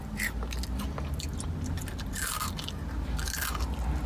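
A child chewing a crunchy biscuit-stick snack: faint scattered crunches, with one louder crackly crunch about two and a half seconds in.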